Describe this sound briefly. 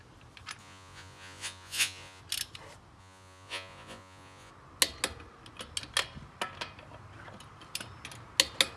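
Socket wrench working the lug nuts on a wheel mounted over a wheel spacer: irregular sharp metallic clicks and clinks, often several in quick succession, some with a brief high ring of steel.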